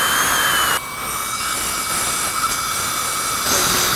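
High-speed dental air-turbine handpiece running on a front tooth: a thin high whine over a steady hiss of air and water spray. About a second in it drops to a slightly quieter hiss with a lower steady tone.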